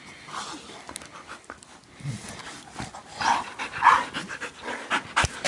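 Dogs at play, a blue-nose pit bull and a husky, panting and snuffling close to the microphone, with a louder stretch about three and a half seconds in and a few sharp clicks.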